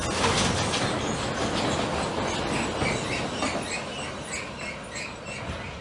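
Freight train of empty double-deck car-transporter wagons rolling past on the rails, fading in the last couple of seconds as the end of the train draws away. Short high chirps repeat several times a second through the second half.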